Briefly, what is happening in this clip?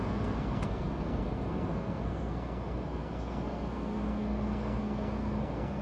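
Hydraulic excavator's diesel engine running under working load while it digs in a shallow river, over the rush of the water, with a few sharp clanks.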